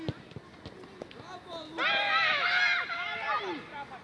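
A football kicked with a sharp thud about a third of a second in, followed by a few lighter knocks. From about halfway, several high young voices shout at once for nearly two seconds.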